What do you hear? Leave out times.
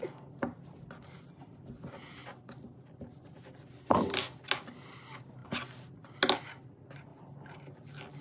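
Hands moving and rearranging thick twisted rope pieces on a tabletop: irregular rubbing and scraping, with a few sharp knocks.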